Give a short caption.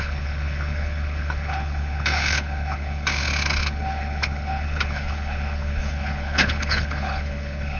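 Hydromak paving machine's engine running steadily as it drives, with sharp metallic clanks from the paving clamp and its load now and then.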